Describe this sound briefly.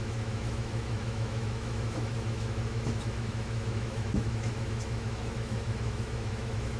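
Steady low machine hum.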